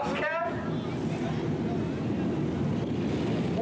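Several dirt-track hobby stock race cars' engines running together, a steady low rumble. A voice is heard briefly in the first second.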